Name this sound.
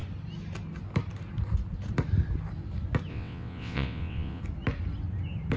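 basketball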